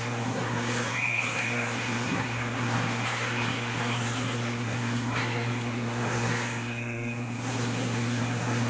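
Ice hockey game sound in an indoor rink: a steady low hum under the scraping of skates and the clatter of sticks and puck on the ice, with a sharp knock about five seconds in. Two brief high-pitched tones come about one and six and a half seconds in.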